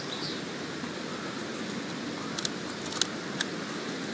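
English bulldog chewing on a wooden branch: a few short, sharp clicks of teeth cracking on the wood around the middle, over a faint steady background hiss.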